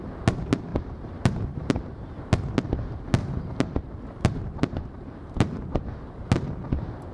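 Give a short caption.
Aerial firework shells bursting.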